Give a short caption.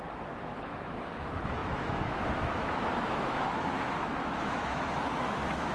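Road traffic.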